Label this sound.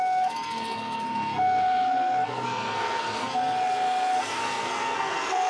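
siren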